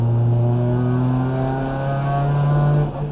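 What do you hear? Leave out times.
Race car engine heard from inside the cockpit under race conditions.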